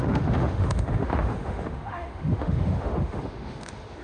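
Wind buffeting the microphone in a low, uneven rumble, with distant, indistinct shouts from players and spectators at an outdoor youth soccer game.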